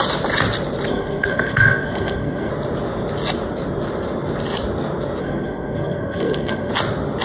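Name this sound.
paper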